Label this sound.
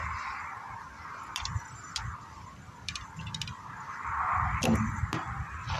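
bow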